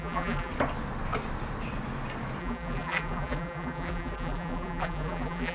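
About five light, scattered clicks and taps as cut vegetables are picked off a ceramic plate and laid into a pot, over a faint steady hum.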